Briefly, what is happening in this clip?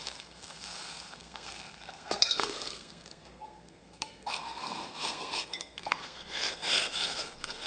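Clinks and knocks of a metal bowl being handled inside a ceramic planter.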